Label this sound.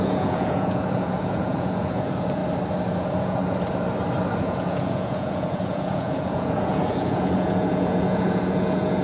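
airliner cabin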